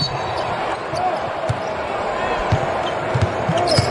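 A basketball being dribbled on a hardwood court, a few separate thumps, with brief sneaker squeaks scattered through.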